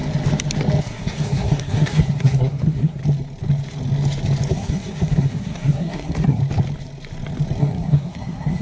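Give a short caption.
Mountain bike rolling over a dirt and leaf-covered trail, with tyre noise and frequent rattles and knocks from the bike over bumps.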